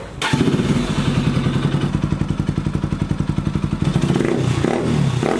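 Bajaj Pulsar NS200's single-cylinder engine running through an aftermarket Apido exhaust whose silencer has been packed with extra fiber, giving a rapid, steady popping beat with a somewhat crisp tone. It starts about half a second in and swells briefly around four and a half seconds in.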